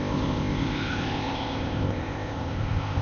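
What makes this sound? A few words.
motor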